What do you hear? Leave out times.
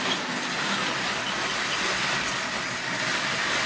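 Tri-ang model trains running on the layout's steel track, a steady, unbroken noise of small electric motors and wheels on the rails.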